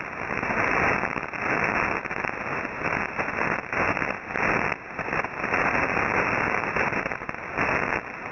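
Shortwave radio static and hiss from a receiver tuned to an empty voice channel, swelling and fading, with no voice getting through.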